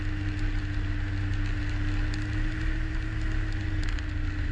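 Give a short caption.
Yamaha Sidewinder snowmobile's turbocharged three-cylinder four-stroke engine running steadily at cruising speed on a groomed trail, its pitch holding level. The track running over packed snow adds a constant hiss and scattered light clicks.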